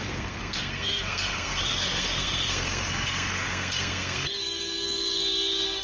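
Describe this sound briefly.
A motor vehicle engine running nearby as a steady low hum.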